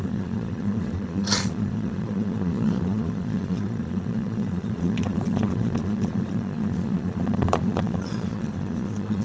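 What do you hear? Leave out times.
Steady low drone of engine and tyre noise inside an Audi A3's cabin while driving.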